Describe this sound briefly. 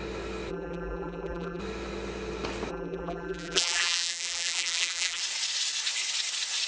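Compressed-air blow gun hissing in two long blasts.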